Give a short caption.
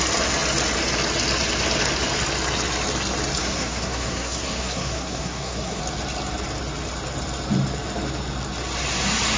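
Water being poured from a pan into a pot of tomato and onion sauce: a steady splashing stream that gradually weakens.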